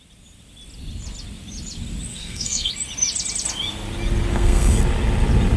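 Birds chirping in a quick series of short, high calls over a low outdoor rumble that grows steadily louder, swelling further about two-thirds of the way in.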